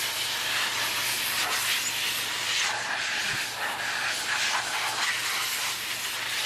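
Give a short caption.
Bee blower with a hose and nozzle running.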